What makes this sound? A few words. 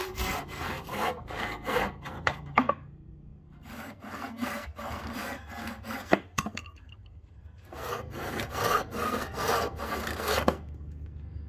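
handsaw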